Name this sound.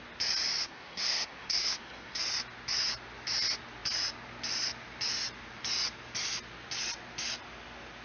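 spray can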